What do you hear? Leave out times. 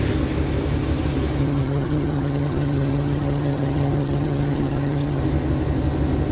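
Alsthom diesel-electric locomotive idling at a standstill: a steady low engine drone with a deep hum.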